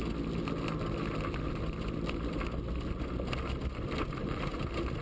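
EZGO golf cart driving over rough ground: its motor running steadily, with the cart's frame rattling and knocking throughout.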